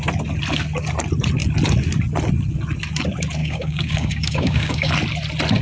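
Water lapping against the hull of a small open boat over a low steady rumble, with soft knocks at the start and again about five and a half seconds in.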